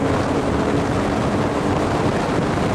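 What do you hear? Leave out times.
BMW E46 M3's S54 straight-six at racing revs, heard inside the cabin.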